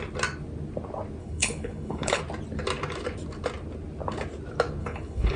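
Drinking through a straw from a tumbler: faint, irregular sucking, swallowing and small mouth clicks, with a louder slurp near the end.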